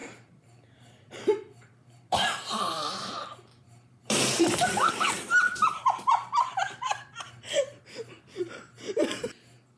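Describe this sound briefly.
Two kids laughing hard, with coughs and splutters.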